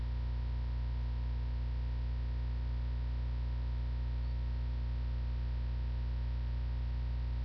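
Steady electrical mains hum with a faint hiss behind it, unchanging throughout.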